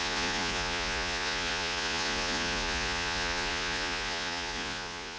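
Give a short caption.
Engine running with a dense, steady noise.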